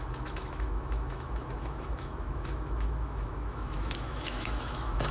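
Light crinkling and small ticks of a candy-kit powder packet being handled and emptied into a plastic tray, a scatter of quick clicks over a steady low hum.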